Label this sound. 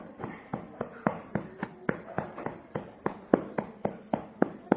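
hand patting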